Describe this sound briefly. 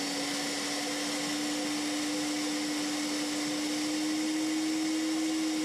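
Milwaukee M12 Fuel compact vacuum switched on with a click.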